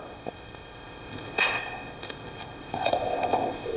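A table knife clinking once against crockery with a short ring about one and a half seconds in, followed by a few fainter clicks and taps, as a sandwich is being made.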